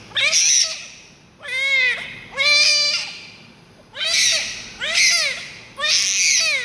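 Newborn baby crying in short, high-pitched wails, about one a second, each cry rising and then falling in pitch.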